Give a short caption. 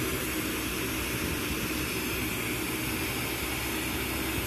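Glassblowing torch running with a steady rushing noise as the glass is held in the flame, with a fan running behind it.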